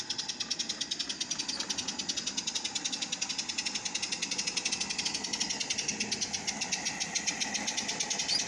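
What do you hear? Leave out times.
Live-steam 16mm-scale Decauville 0-4-0 model locomotive running past, its exhaust beating in a rapid, even chuff with a steady hiss.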